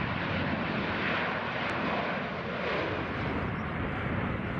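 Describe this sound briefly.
Boeing 747 jet airliner taking off at full power.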